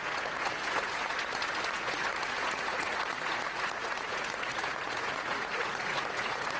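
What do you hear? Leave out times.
Large concert audience applauding steadily, many hands clapping at once with no break.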